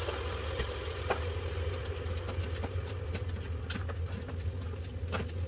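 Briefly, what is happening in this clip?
A steady low hum runs throughout, with a few light clicks and knocks as a spoon, a bowl and containers are handled on a kitchen counter.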